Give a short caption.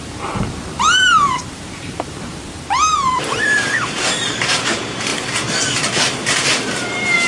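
Very young kittens mewing.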